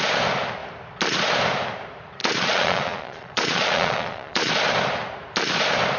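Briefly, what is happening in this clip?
Daniel Defense MK18 short-barrelled 5.56 carbine firing.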